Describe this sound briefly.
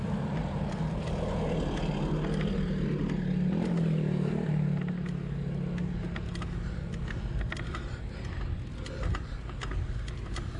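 A vehicle engine running steadily under load.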